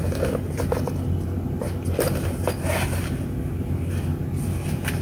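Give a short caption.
Handling noise from a semi-rigid headset carrying case being turned over and opened by hand: light rustles and small clicks.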